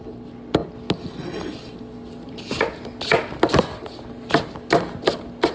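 Chef's knife chopping apple on a wooden cutting board, each stroke a sharp knock. There are a couple of separate chops early, then a quicker run of about two or three chops a second from about two and a half seconds in.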